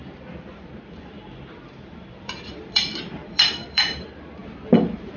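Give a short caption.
A metal serving spoon clinking and scraping against ceramic plates as food is served. After a quiet start come about six sharp clinks, one a duller knock, and the last leaves a brief ring.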